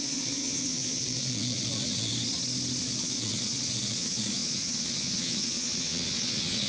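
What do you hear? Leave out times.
Superstock pulling tractor's engine running flat out down the track under load, with a loud high whistle over the engine note that rises late in the run.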